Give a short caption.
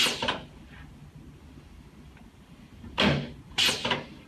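Sharp clacks of a chiropractic drop table's spring-loaded drop pieces snapping down under the chiropractor's thrusts.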